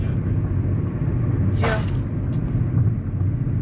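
Car cabin noise while driving: a steady low rumble of engine and tyres on the road, heard from inside the moving car.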